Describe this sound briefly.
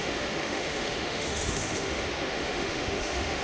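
Wild birds calling with short, scattered chirps and whistles over a steady background hiss, with a few brief runs of rapid high-pitched ticking.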